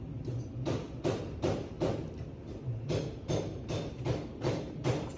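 A run of about eleven sharp knocks, two to three a second, beginning about a second in with a short pause midway, over a steady low hum.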